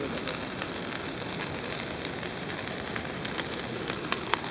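Bonfire crackling: a steady hiss with sharp pops, several in quick succession near the end.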